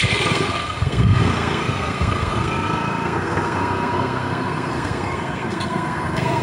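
A small vehicle engine running steadily, with a low thump about one and a half seconds in.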